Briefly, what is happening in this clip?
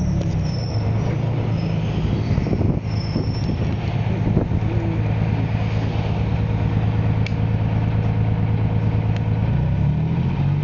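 Diesel engine of a 1988-89 New Flyer D40HF transit bus, heard from inside the bus with body rattles and clicks.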